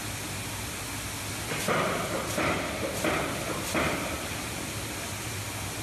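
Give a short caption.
Steady running hum of a leafy-greens cutting and conveyor line, its electric gear motors driving the belts.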